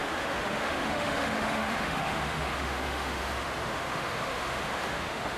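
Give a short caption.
Steady city street traffic noise, cars passing at a road junction, picked up by a camcorder microphone.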